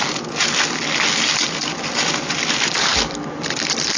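Thin plastic bag crinkling faintly in the hands as it is worked off a small potted plant, with one sharper click about three seconds in.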